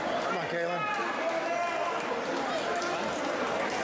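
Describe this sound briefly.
Spectators in a gym crowd talking and shouting over one another throughout. A few short referee's whistle blasts come through.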